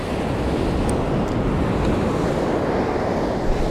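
Surf breaking and washing up the sand, with wind buffeting the microphone. The wind gusts harder near the end.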